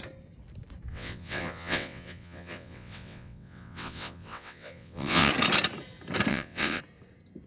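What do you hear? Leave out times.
Metal hydraulic trolley jack being handled and set in place on asphalt: irregular clanking and rattling of its handle and frame.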